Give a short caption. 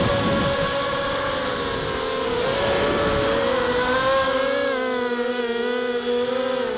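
Miniquad drone's Emax 2280kv brushless motors and 5030 propellers whining, the pitch wavering up and down with the throttle, heard from the onboard camera.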